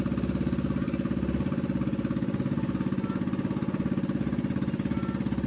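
Engine of a motorized wooden outrigger boat running steadily under way, a loud, rapid, even chugging.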